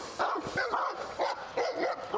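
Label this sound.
dog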